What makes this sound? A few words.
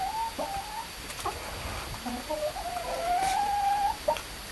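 chicken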